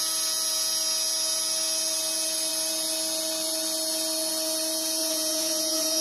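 CNC router spindle on a Carbide 3D machine running at speed, its small bit milling a truss rod channel into a wooden guitar neck blank. It makes a steady high whine with a hiss of cutting.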